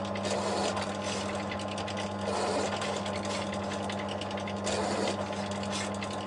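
Bench drill press motor running with a steady hum while a countersink bit deburrs the edges of drilled holes in a metal block, with a few short scraping passes as the cutter touches the hole edges.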